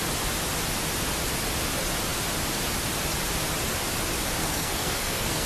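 Steady, even white noise hiss with no change.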